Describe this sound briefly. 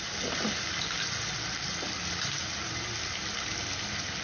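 Diced potatoes sizzling in hot oil in a kadai, with the spatula clicking and knocking against the pan as they are stirred.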